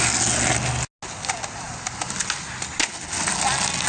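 Skateboard wheels rolling over concrete, a loud steady rumble that cuts off about a second in. Quieter rolling follows, with scattered clicks of the board and one sharp clack about three seconds in.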